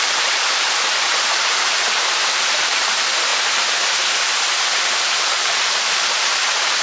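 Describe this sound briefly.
Waterfall: a steady, loud rush of falling water, even throughout with no breaks.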